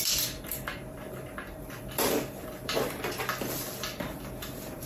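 Cardboard shipping box being opened by hand: scattered scrapes, taps and rustles of fingers working at the packing tape and flaps, with a sharper crackle about two seconds in.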